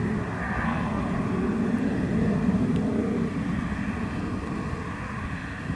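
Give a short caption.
1982 Porsche 924's 2.0-litre four-cylinder engine through a Dansk exhaust.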